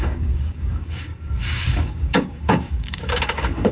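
Socket wrench being worked on the 12 mm bracket bolts under a car: two sharp metallic clicks in the second half, then a quick run of ratchet clicks, as the bolts are loosened.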